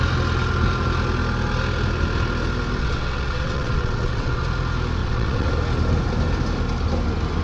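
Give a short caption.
Small Komatsu D21A crawler bulldozer's diesel engine running steadily as it pushes soil, its hum shifting pitch a few times.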